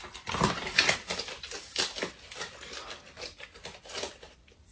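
Packaging and small makeup items being handled: irregular rustling and crinkling with light clicks and taps.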